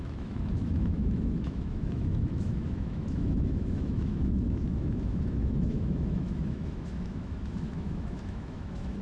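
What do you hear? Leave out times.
Rolling thunder.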